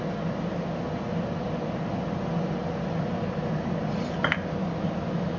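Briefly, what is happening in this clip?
Steady mechanical hum in a forge workshop, with occasional light metallic clinks of steel and tools.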